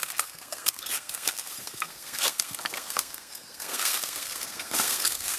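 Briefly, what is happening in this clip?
Footsteps crunching through dry leaf litter and brushing through undergrowth: an irregular run of crunches and rustles.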